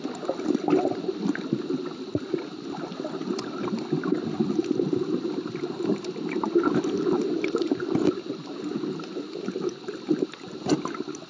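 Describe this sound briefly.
Underwater ambience heard through a camera in a waterproof housing: a steady, muffled water murmur that gurgles and swells, with scattered small clicks and pops throughout and a faint steady high tone.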